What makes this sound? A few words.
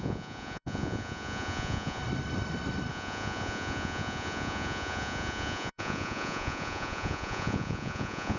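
fire engine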